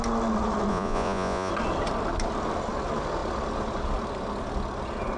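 Wallke H9 AWD e-bike being ridden on a wet trail: a steady rush of tyre and riding noise, with a low hum that fades out about a second in and a few sharp clicks.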